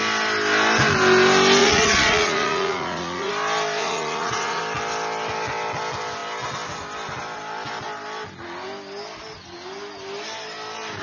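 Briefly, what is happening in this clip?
Supercharged burnout car's engine held at high revs with the rear tyres spinning and smoking.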